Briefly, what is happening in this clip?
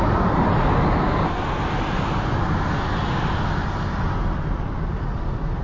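Stock V6 2015 Chevrolet Camaro driving at speed, heard inside the cabin: a steady, dense blend of engine, tyre and wind noise.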